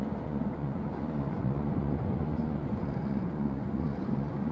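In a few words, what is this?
ship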